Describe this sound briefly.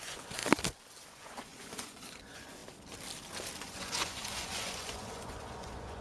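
Handheld camera being moved about over rock and leaf litter.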